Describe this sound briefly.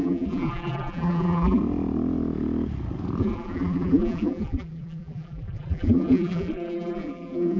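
Honda CRF250RX dirt bike's single-cylinder four-stroke engine under the rider, revving up and down continuously while riding.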